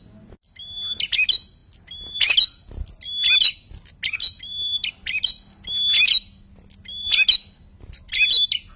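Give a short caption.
A caged prenjak kepala merah calling loudly and without let-up.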